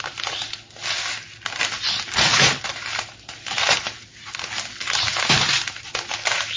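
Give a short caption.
Clear plastic strip of sealed diamond-painting drill bags crinkling as it is handled and turned, in irregular rustling bursts.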